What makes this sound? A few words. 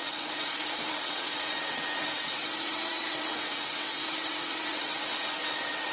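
shop vacuum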